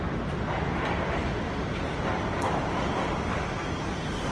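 R62A subway train on the 2 line pulling into the station, a steady rumble of wheels on the track with a single sharp click about halfway through.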